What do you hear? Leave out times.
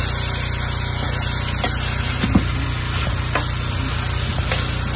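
Food sizzling in an iron wok over a wood fire, with a metal spatula scraping and clinking against the pan a dozen or so times as it is stirred.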